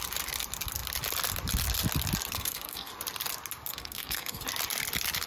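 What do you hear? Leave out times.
Small clear plastic bag of dice crinkling as it is squeezed and turned in the hands, with many small irregular clicks from the dice inside.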